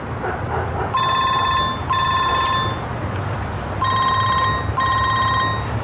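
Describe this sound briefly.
Telephone ringing in the classic double-ring pattern.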